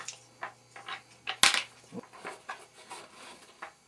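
Scattered clicks and knocks from handling the snow blower's plastic discharge chute and its fittings, with one sharp knock about one and a half seconds in.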